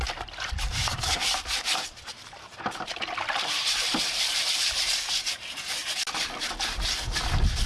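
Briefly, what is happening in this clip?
Water sloshing and hands rubbing a steel drum-brake backing plate in a bucket of baking-soda water, irregular and uneven: a rinse that neutralizes the rust-removal acid.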